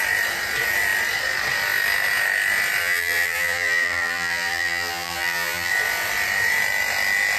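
Corded electric dog grooming clippers fitted with a #5 blade, running with a steady buzz while clipping a long coat down to a short summer length.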